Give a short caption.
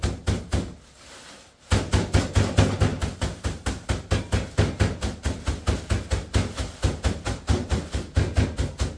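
A fist pounding biscuits in a plastic bag on a kitchen counter to crush them into small pieces.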